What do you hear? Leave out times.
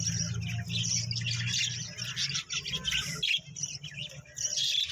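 Zebra finches in a nest pot giving a dense run of rapid, raspy calls without pause.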